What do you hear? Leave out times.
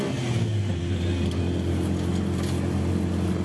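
An engine running steadily.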